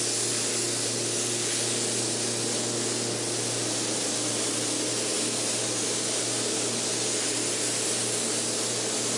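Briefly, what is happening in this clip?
Compressed-air gravity-feed paint spray gun hissing steadily as it sprays a coat onto plastic rocker panel covers, over a steady low machinery hum.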